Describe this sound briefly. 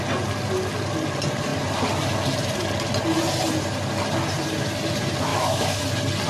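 Chicken pieces in a thick spice masala being stirred in a pot with a spatula over a gas flame, a steady low sizzle with scattered soft scrapes and knocks. The masala is being sautéed (koshano) after the last ground spices went in.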